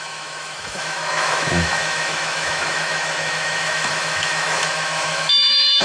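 Dremel 3D printer humming steadily while its touchscreen is tapped, then about five and a half seconds in its motors start moving with loud, high-pitched whining tones that jump between pitches as the print job begins.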